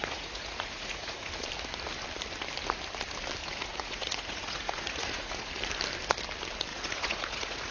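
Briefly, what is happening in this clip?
Steady rain falling, an even hiss peppered with many sharp ticks of single drops striking close by, a few standing out above the rest.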